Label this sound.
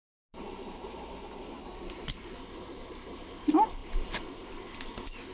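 marker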